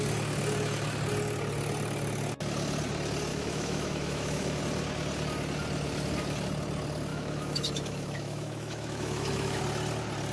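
Tractor engine running steadily while the tractor pulls a tillage implement through a ploughed field, heard from the driver's seat, with a momentary break about two and a half seconds in.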